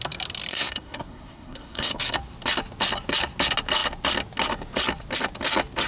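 Socket ratchet clicking in quick even strokes, about three a second, as it turns a nut on an awning mount bracket to take the mount off. A few scattered clicks come first, before the steady ratcheting starts about one and a half seconds in.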